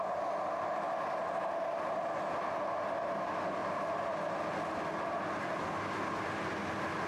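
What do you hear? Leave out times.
DART light rail train running along the line, heard from inside the car: a steady rumble of wheels on rail and running noise.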